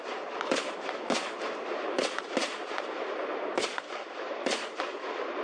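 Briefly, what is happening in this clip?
Fireworks display.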